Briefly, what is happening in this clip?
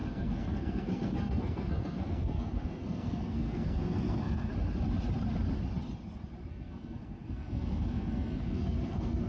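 A "brejlovec" diesel locomotive passes close by hauling a container freight train.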